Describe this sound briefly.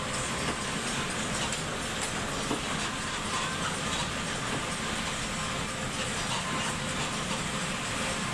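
Inside a coach bus at highway speed in heavy rain: a steady drone of engine and tyres on the wet road, with a thin steady whine running through it.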